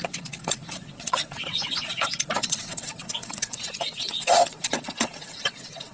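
Mostly quiet, with faint scattered metallic clicks and taps of a wrench working on bolts of a motorcycle engine's crankcase.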